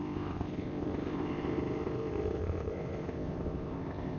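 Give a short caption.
Motorcycle engines running close by over a steady low rumble.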